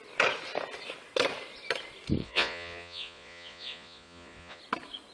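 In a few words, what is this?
scooter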